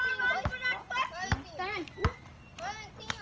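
Children shouting and laughing during a basketball game, with a ball thudding on the hard court several times, the loudest thud about two seconds in.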